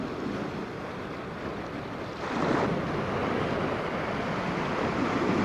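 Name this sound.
ocean waves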